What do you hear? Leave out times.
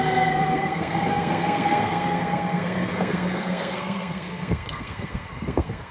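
Southern Class 377 Electrostar electric multiple unit pulling away from the platform.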